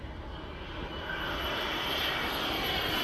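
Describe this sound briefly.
Agricultural spray plane (crop duster) flying low overhead, its engine and propeller growing steadily louder as it approaches.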